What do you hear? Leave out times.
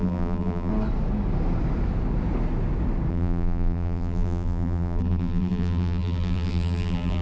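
Honda Civic Type R FK8's turbocharged 2.0-litre four-cylinder, heard from inside the cabin while driving hard on a track, its pitch climbing under throttle and dropping back several times.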